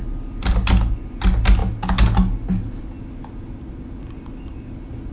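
Keys tapped on a computer keyboard: a quick run of keystrokes in the first three seconds, then a couple more near the end.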